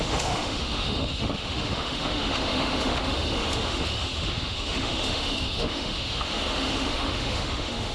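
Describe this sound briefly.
Mountain bike riding fast down a dirt singletrack: tyres rolling over dirt and dry leaf litter and wind on the microphone make a steady rushing noise, briefly easing a few times.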